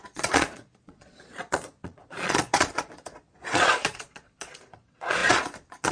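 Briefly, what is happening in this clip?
Fingerboard rolling and clacking on a metal double quarter-pipe ramp.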